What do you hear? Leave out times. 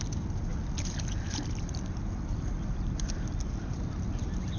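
Steady low rumble with scattered small clicks and splashes from a flock of Canada geese feeding and paddling at the rocky water's edge.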